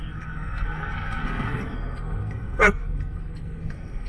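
Steady low engine and road noise inside a car's cabin while driving, with one short, sharp sound a little under three seconds in.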